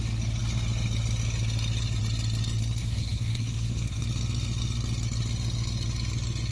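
A 1969 Ford Mustang Fastback's 351 Windsor V8 idling steadily, heard from behind at its exhaust tips. The engine is running cleanly, absolutely perfect.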